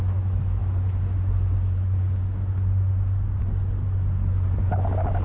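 Steady low mechanical hum, with a short higher-pitched sound about four and a half seconds in.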